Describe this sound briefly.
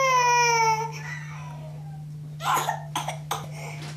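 Infant with whooping cough giving a long, high-pitched cry.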